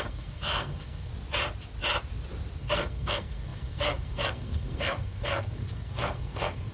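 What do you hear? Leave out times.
Black marker drawing stripes on paper.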